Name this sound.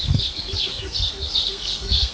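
chirping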